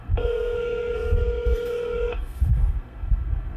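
Telephone ringback tone heard over a phone's speaker: one steady ring lasting about two seconds that then cuts off, the sign of an outgoing call ringing at the other end. Low thumps of handling noise come before and after it.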